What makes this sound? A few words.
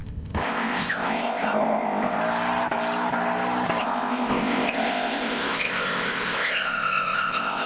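race car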